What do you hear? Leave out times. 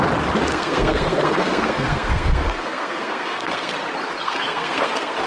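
Fast river water rushing steadily past a kayak, with low thumps and buffeting coming and going.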